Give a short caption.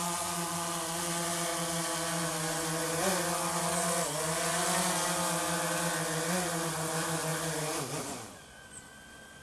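DJI Phantom 3 Professional quadcopter hovering low, its four propellers giving a steady buzzing hum that wavers in pitch a few times as the motors adjust. It descends and lands: the pitch slides down and the hum dies away as the motors spin down.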